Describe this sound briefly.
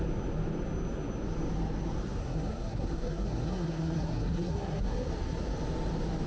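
Metro train standing at a station platform, with the low steady rumble of train and station.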